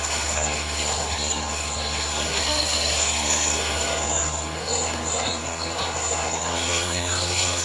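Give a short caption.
Zoomlion crawler bulldozer at work: its diesel engine runs steadily with a deep hum while the steel tracks give a continuous high squeal.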